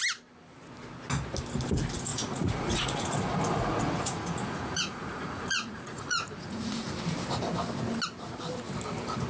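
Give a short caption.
A puppy chewing a squeaky rubber ball.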